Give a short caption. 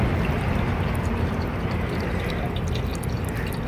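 Water from an outdoor drinking fountain splashing and trickling steadily into its stainless-steel basin.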